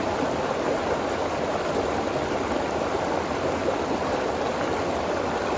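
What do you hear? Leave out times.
Stream water flowing over and between rocks: a steady, even rush of water with no breaks.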